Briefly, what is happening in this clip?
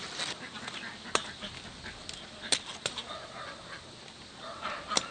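Irregular sharp knocks and clicks, a few of them loud.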